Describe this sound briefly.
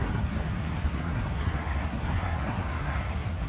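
Steady low outdoor rumble of street traffic and wind on the microphone.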